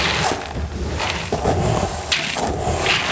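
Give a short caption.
Dry goat treats being stirred and scooped by hand in a feed bag: a run of rustling, crinkling swishes of grain against the bag.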